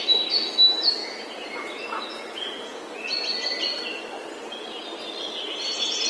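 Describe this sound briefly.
Small birds singing in the background.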